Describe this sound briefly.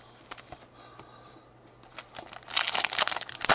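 Foil wrapper of a 2020 Panini Prizm football card pack being torn open and crinkled. Faint clicks of cards being handled come first.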